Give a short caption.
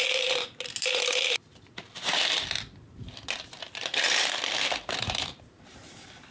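A plastic toy gumball-machine bank being handled and slid out of its cardboard box, with cardboard scraping and the gumballs rattling against each other inside the clear plastic globe. The sound comes in irregular bursts.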